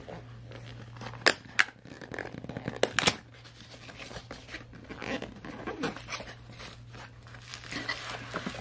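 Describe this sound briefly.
Cardboard box and a bubble-wrap plastic bag being handled and pulled apart.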